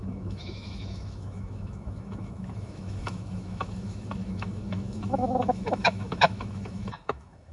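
Chickens clucking softly: one quavering call about four and a half seconds in, and scattered small sharp clicks, over a steady low hum that cuts off near the end.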